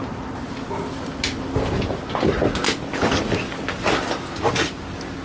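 Twigs and branches snapping and rustling as someone pushes through dense undergrowth on foot. After a quieter start there are several sharp cracks, from about one and a half seconds in to near the end.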